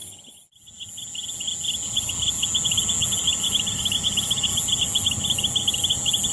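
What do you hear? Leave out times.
Crickets trilling steadily, a fast pulsing chirr in two high pitches.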